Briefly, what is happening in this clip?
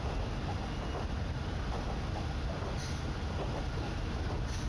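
Kominato Railway diesel railcar running at speed, heard from inside by an open window.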